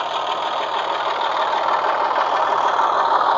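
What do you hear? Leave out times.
Sound decoder in an SLW Class 24 model diesel locomotive playing a diesel engine sound through the model's speaker.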